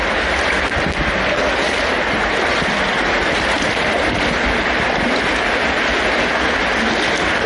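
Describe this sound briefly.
Brook water flowing through a culvert: a steady rushing hiss.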